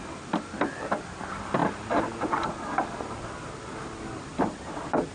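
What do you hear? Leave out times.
Irregular light clicks and knocks from a foam and 3D-printed RC aircraft's airframe being handled on the ground, its motors stopped.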